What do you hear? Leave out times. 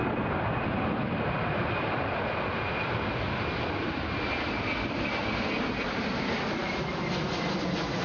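Twin-engine Airbus A330 jet airliner climbing out after takeoff and passing overhead.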